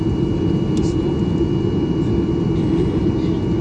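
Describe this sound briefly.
Cabin noise inside a taxiing Boeing 737-800: the CFM56 jet engines running at low taxi thrust, a steady hum and rumble with a thin steady high whine over it.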